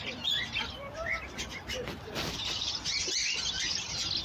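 A flock of small birds chirping and chattering at once, with many quick rising chirps overlapping without pause.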